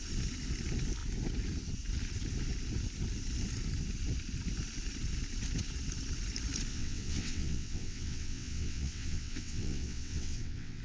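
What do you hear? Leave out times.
Mountain bike ride heard on a GoPro mic: steady low wind buffeting and tyre rumble on the trail, with scattered knocks and rattles from the bike.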